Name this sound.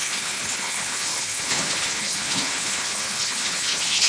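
shower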